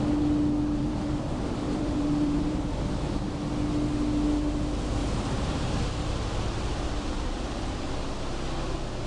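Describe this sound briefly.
Sunflower seed cleaning and dehulling machinery running: a loud, steady rushing noise.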